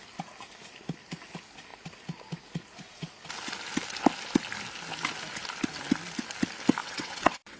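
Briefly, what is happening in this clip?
Pestle pounding red chilies in a mortar.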